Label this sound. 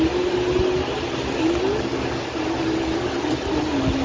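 tune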